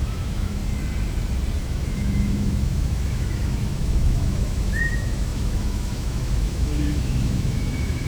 Berlin Wall of Sound, rudow border birch grove 080909
Berlin, Germany